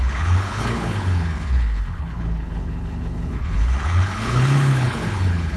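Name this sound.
diesel engine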